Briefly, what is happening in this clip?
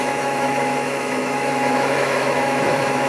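LEGO electric motors running steadily with a whine, driving a model submarine's propellers.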